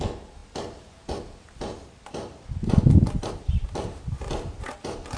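Knife cutting through an old car tire's rubber sidewall in short, irregular strokes, with gravel crunching as the tire and feet shift on it. A heavier thump comes about two and a half seconds in, followed by a quicker run of crunching strokes.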